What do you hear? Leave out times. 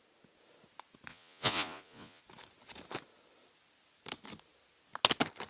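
Crinkly plastic pretzel bag being handled close to the microphone.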